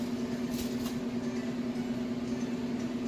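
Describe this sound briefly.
A steady background hum, one pitch with overtones.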